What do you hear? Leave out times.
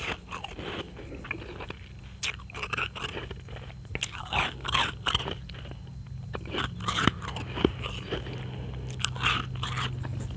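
Blended ice being chewed and crunched in the mouth, picked up close on an earphone microphone.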